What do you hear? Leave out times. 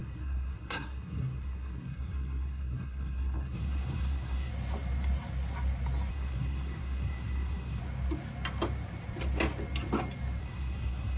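Julienned carrots sizzling in sesame oil in a frying pan.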